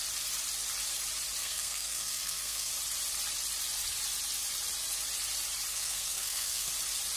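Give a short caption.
Chicken drumsticks frying in oil in a nonstick wok, a steady sizzling hiss.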